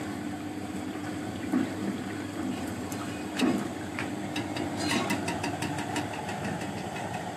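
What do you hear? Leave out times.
Dough pastries sizzling in hot oil in a large metal pot, with metal tongs and a spoon clicking and scraping against the pot at irregular intervals.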